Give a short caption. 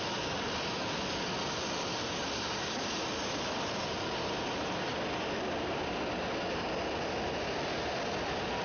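E7/W7-series Shinkansen train pulling out along a station platform, its cars running past with a steady, unbroken noise of wheels and motors.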